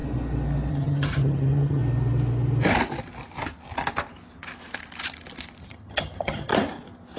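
A steady low hum for about three seconds, which cuts off suddenly. Then cup-noodle packaging is handled: foil and plastic sauce sachets and the paper lid crinkle and rustle in a string of sharp crackles.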